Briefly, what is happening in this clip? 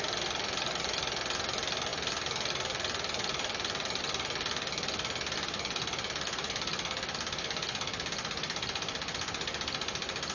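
Shimano Deore FH-M525 rear hub freewheeling as the wheel spins in a jig: a fast, steady buzz of the freehub pawls clicking over the ratchet. It slows and softens slightly as the wheel spins down.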